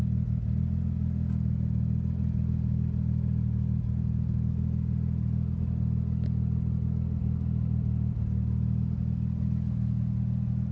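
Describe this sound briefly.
TVR S Convertible's engine idling steadily.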